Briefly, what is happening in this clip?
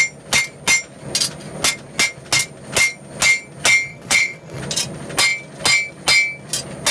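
Hand hammer forging a red-hot steel bar on an anvil.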